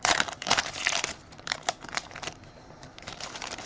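Baseball trading cards being handled and flipped through, with quick crinkling and rustling for about two and a half seconds, then only faint handling.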